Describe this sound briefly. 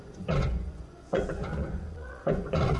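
Wooden spoon stirring thick mole sauce in an enamelled Dutch oven: repeated squelching strokes with the spoon scraping against the pot, about seven in a row.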